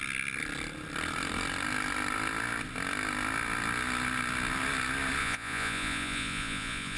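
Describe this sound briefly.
Motocross bike engine heard close up from an onboard camera, revving up and down with the throttle as the bike races over a dirt track.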